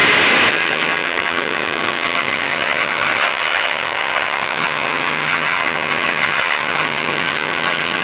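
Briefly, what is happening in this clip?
Turbofan engines of jet airliners running on the ground, among them an Emirates SkyCargo Boeing 777 freighter.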